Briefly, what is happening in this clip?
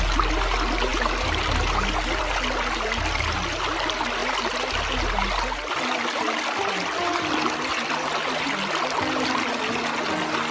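Steady rushing water like a flowing stream, playing as the background track of a subliminal recording.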